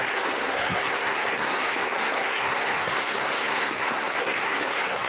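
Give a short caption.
Studio audience applauding after a punchline.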